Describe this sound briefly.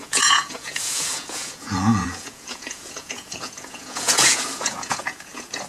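Several sharp clacks of a ceramic plate being handled on a wooden table.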